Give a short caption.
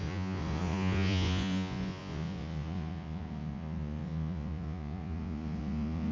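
Small motorcycles and scooters passing one after another on a road over a low engine drone. Each pass swells and fades with engine and tyre noise.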